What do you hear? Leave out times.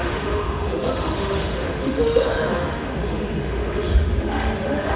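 Busy sports-hall ambience in a large echoing hall: voices and chatter, balls bouncing and being struck on the wooden court with a few sharp knocks, and many short, high squeaks scattered throughout, typical of sports shoes on the floor.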